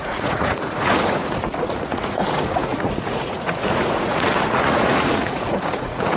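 Waterproof plastic sheet rustling and crackling irregularly as it is handled and caught by the wind.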